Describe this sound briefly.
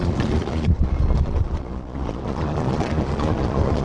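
A car driving, with steady road rumble and wind noise heard from inside the cabin.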